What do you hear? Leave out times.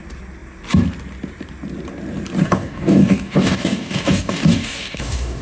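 A handful of scattered knocks and bumps.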